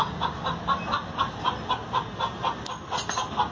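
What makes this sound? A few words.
chicken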